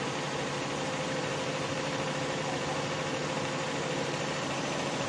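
Suzuki Cultus engine idling steadily with its Denso duet AC compressor engaged, a constant hum with a faint steady tone. The compressor is running with the low-side pressure down near 20 psi, close to the point where it trips off.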